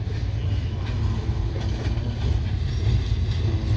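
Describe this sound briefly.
Freight train's cars rolling past on the adjacent track: a steady low rumble with the wheels clicking over the rail joints.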